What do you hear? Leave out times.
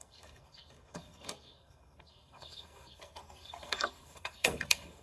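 Scattered metallic clicks and knocks of retractable shade hardware.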